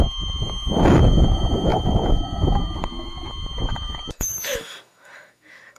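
Loud rushing noise that surges twice, with steady high-pitched ringing tones over it, cutting off suddenly about four seconds in.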